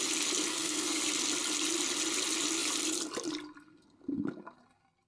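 Steady hiss of a finish being sprayed onto the wooden intarsia piece, cutting off about three seconds in, followed about a second later by a single dull thump.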